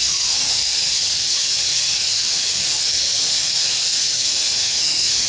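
Steady high-pitched hiss with no clear event over it, cutting off suddenly to silence near the end.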